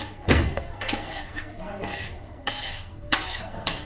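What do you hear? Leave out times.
Metal spoon scraping and clinking against a ceramic plate, pushing chopped onion and spices off it into a bowl. Irregular scrapes and taps.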